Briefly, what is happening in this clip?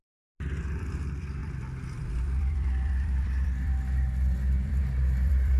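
A small Hamm HD 8 tandem asphalt roller and a vibratory plate compactor running: a steady low engine drone with a fast pulsing vibration.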